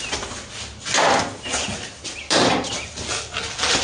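Taped cardboard box flaps being pulled open: two sharp tearing rips, about a second in and again about two and a half seconds in, with quieter cardboard handling between.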